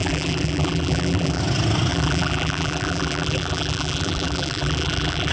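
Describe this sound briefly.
A train passing close by on the track at a railway level crossing.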